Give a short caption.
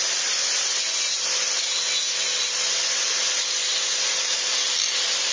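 Electric angle grinder with a sanding disc running steadily and sanding a small piece of wood: a constant motor whine under the hiss of the abrasive disc rubbing the wood.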